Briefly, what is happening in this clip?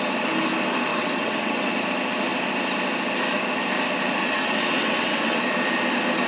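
Wood lathe running while a chisel cuts the spinning wooden handle blank.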